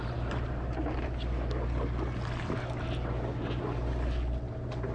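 Steady low drone of a sportfishing boat's engine, with wind and sea noise over it and scattered light clicks.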